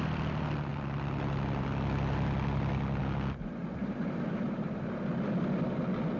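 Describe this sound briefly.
Propeller aircraft engines droning steadily in flight.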